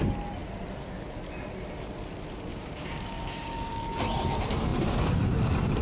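Isuzu refrigerated truck with a 4HK1-TC diesel engine driving slowly, with a brief knock just after the start. From about four seconds in, a louder low rumble builds up, with wind buffeting the microphone.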